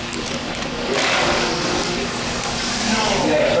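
A person biting into and chewing a soft plain glazed donut held in a paper bag, with a short rustle about a second in, over a steady room murmur.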